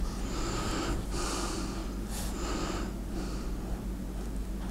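Soft breathing puffs close to the microphone, about one a second, over a faint steady low hum.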